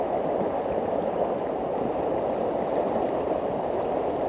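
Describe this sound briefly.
Fast river current rushing around boulders, a steady, dull rush of water.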